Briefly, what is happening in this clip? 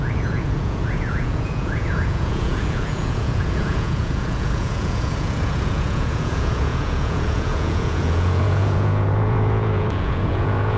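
Wind rushing over the microphone with street traffic while riding a motor scooter through city traffic.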